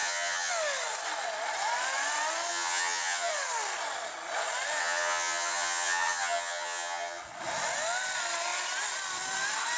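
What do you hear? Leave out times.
Ryobi 14-inch 40-volt brushless battery chainsaw cutting through a spruce log. Its motor whine rises and falls in pitch as it cuts.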